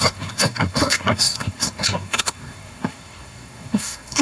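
Irregular light metallic clicks and clinks of tree-stand parts and hardware being handled: a run of them over the first two and a half seconds, a short lull, then a quick cluster near the end.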